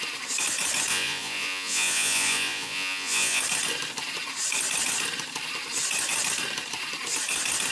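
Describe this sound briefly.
Chiltern model steam engine running with its flyball governor hunting.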